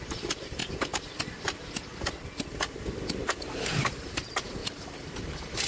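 A run of sharp, uneven clicks, about three a second, over a low steady rumble.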